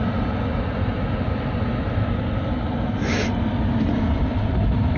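Small 800-watt electric travel kettle rumbling steadily as its half litre of water heats close to the boil. A short sharp rustle comes about three seconds in.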